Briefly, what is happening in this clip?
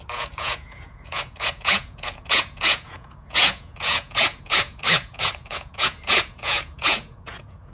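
Schwartmanns Beady cordless beading machine rolling a bead into a small sheet-metal disc.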